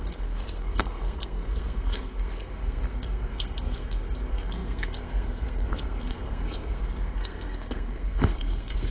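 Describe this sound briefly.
Two people eating rice and chicken curry by hand: chewing and mouth sounds with many small clicks and a few louder sharp clicks, over a steady low hum.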